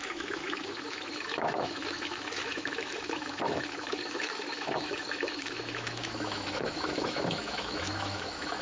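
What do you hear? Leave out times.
Water running steadily, with scattered sharp clicks and knocks over it.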